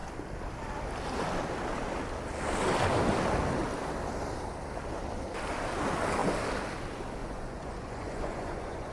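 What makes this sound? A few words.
ocean waves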